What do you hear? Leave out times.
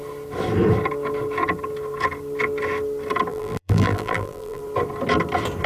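Irregular knocking, clattering and scraping from a sewer inspection camera's push cable being worked in a drain pipe, over a steady electrical hum from the camera unit.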